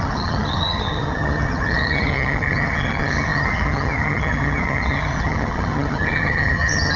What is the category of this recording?
Soundscapes > Nature